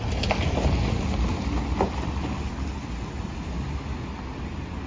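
Steady outdoor noise of wind on the microphone over a low rumble of vehicles, with a few short knocks in the first two seconds.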